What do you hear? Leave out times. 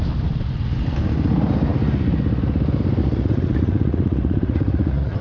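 KTM 250 SX-F's single-cylinder four-stroke engine running at low revs while the bike rolls slowly.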